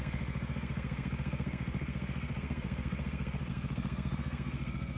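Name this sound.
motorcycle engine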